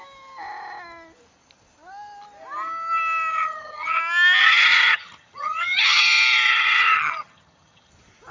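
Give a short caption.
Two cats yowling at each other in a standoff over food.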